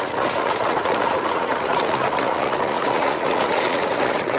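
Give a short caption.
Plastic toy trucks and trailers with hard plastic wheels rolling and rattling over a dirt track.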